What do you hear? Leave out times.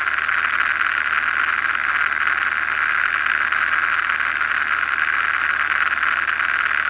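Steady in-cockpit noise of an RV-9A light aircraft in cruise flight: engine and propeller running, with air rushing over the canopy, unchanging throughout.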